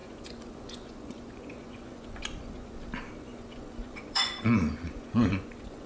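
Metal fork clicking and scraping against a ceramic bowl, with chewing as pasta is tasted. A louder clatter comes about four seconds in, followed by two short low vocal sounds.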